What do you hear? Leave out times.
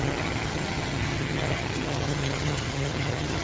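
Shallow river water running and splashing over stones at the bank.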